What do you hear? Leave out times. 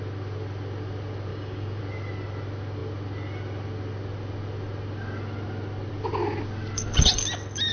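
Steady low hum of room noise.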